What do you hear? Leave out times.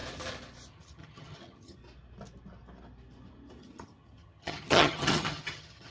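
Quarters and plastic poker chips clattering inside an arcade coin pusher machine. Small clicks of coins dropping come first.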